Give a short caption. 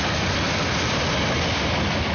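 Freight train of boxcars and covered hoppers rolling past at speed: a steady, loud rumble and clatter of steel wheels on the rails.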